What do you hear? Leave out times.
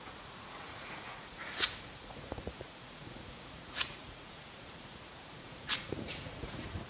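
A body filler spreader being drawn across a truck cab panel, laying filler on: faint scraping.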